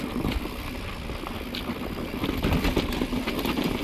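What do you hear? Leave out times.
Mountain bike ridden over a rocky trail: tyres crunching over stones and rock, with the bike rattling and knocking over the bumps.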